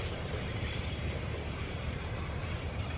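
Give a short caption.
Grain train's hopper wagons rolling past, a steady rumble of wheels with a high steady squeal and scattered clacks.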